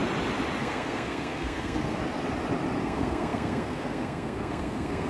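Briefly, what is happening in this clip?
Ocean surf breaking and washing up a sandy beach: a steady rushing wash that swells and eases as the waves come in.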